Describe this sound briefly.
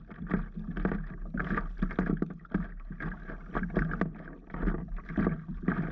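Water slapping and splashing against a stand-up paddle board, in many short, irregular splashes over a steady wash of water noise.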